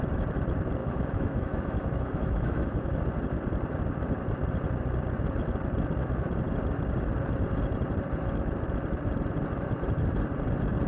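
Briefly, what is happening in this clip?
Motorcycle being ridden on a gravel road: the engine runs at a steady pitch under a constant rushing noise.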